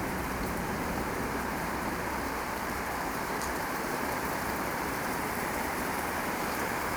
National Gallery, Bulawayo, Zimbabwe - Thunderstorm...
A mighty thunderstorm over Byo… I observe it from under an umbrella at the courtyard café of the National Gallery… having some trouble trying to save my recorder from the blast of the elements…
30 October 2013